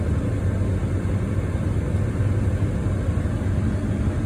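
Steady rush of air from a Chevy Silverado's dashboard heater blower fan running on setting 5, with the mode switched to defrost. The newly replaced mode actuator is sending the air to the defrost vents.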